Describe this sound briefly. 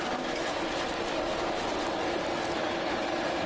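AGR-CH250 multipurpose chopper running at a loud, steady pace, a continuous mechanical rattle and whir from its cutting blades as bitter melons and other vegetables are fed in and chopped.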